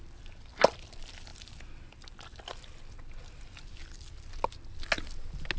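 Hands digging and pushing into thick wet mud, giving several short, separate squelching and crunching sounds, with a low rumble building near the end.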